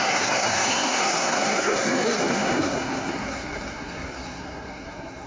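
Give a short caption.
Embraer E-Jet airliner's twin turbofans at takeoff thrust as it climbs out, a loud jet roar with a sweep sliding down in pitch.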